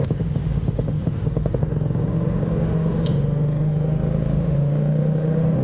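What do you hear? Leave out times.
Vespa Extreme scooter's single-cylinder two-stroke engine running under way, its pitch rising and falling as the throttle changes, through an exhaust that the owner finds choked and restrictive.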